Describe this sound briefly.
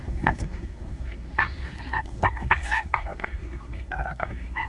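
Five-day-old puppies suckling at their mother.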